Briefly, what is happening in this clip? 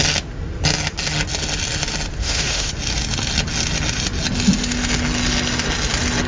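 Stick arc welding on a truck's rear axle spindle. It starts with a few short sputters as the electrode strikes the arc.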